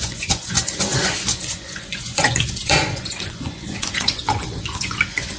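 Water dripping and trickling from freshly churned butter in a metal sieve into a plastic tub as the butter is rinsed, with scattered small clicks and one sharp knock about two and a half seconds in.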